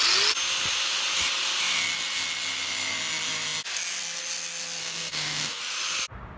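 Angle grinder with a cutting disc running against the metal head of a one-way anti-theft screw, grinding a slot across it for a flathead screwdriver. The grinding is a loud, steady hiss that eases about three and a half seconds in and stops about six seconds in.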